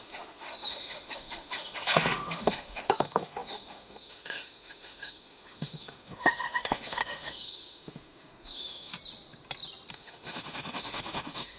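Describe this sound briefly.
Small birds chirping in quick repeated calls, with scattered clicks and taps of a small knife peeling garlic cloves over metal bowls; a few taps ring briefly.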